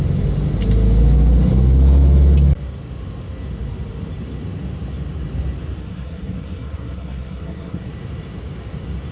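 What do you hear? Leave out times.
Bus engine heard from inside the cabin, running steadily.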